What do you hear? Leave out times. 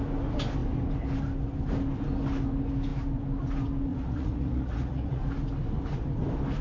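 A car ferry's engines and machinery droning steadily, heard on board: a continuous low hum with steady tones. Many small irregular clicks and rattles run through it.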